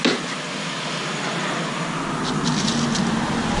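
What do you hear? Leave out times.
Handling knocks and clicks while working on the car's radiator area.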